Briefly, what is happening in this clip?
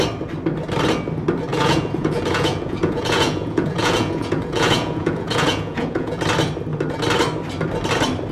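Manual single-punch tablet press (MKS-TBL11) being worked by hand.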